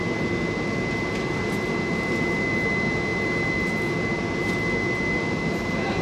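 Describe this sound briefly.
Commuter rail train running at speed, heard from inside a passenger coach, with a steady high-pitched tone over the rumble of the wheels. The locomotive horn sounds two long blasts, one short and a final long one: the standard signal for approaching a grade crossing.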